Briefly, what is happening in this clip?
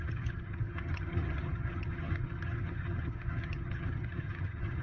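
Steady loud low rumble of a road bike in motion, picked up by a seat-post-mounted GoPro Hero 2: wind over the camera and tyre-on-road vibration carried up through the frame.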